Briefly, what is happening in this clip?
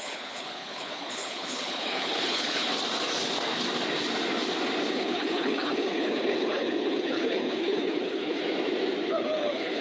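The LNER A3 Pacific steam locomotive Flying Scotsman and its train of coaches pass close by at speed.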